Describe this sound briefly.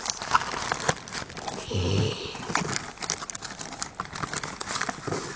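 Parcel packaging being handled and opened: a plastic courier mailer crinkling and rustling along with cardboard, in irregular crackly spells.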